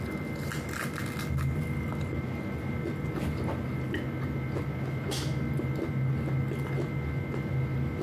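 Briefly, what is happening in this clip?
Eating sounds: chewing, and scattered clicks and taps of fingers picking rice and fried pork off a plate.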